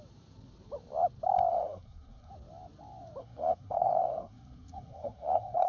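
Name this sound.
dove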